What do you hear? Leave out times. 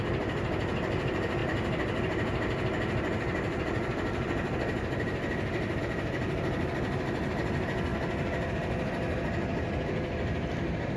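GE U18C diesel-electric locomotive's eight-cylinder GE FDL diesel engine running steadily at idle, heard close alongside.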